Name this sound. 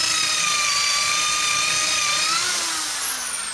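electric drill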